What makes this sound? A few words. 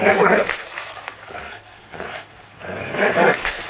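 dog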